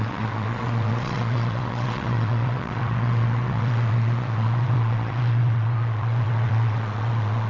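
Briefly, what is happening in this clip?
Cessna 182T Skylane's six-cylinder piston engine and propeller running at low taxi power.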